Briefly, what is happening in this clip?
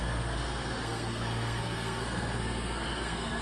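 CrossCountry diesel train running alongside the platform, its engines giving a steady low drone that swells and eases.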